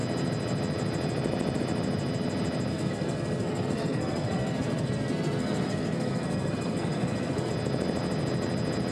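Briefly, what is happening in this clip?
Helicopter in cruising flight heard from inside the cabin: a steady engine and rotor drone with a thin high whine over it, unchanging throughout.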